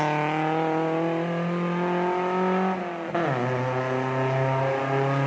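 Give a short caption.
Competition car's engine revving hard as it accelerates, its note climbing steadily.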